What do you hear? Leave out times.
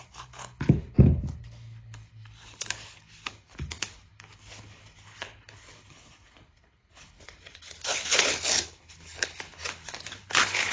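Scissors snipping along a paper envelope with light clicks and a couple of dull knocks.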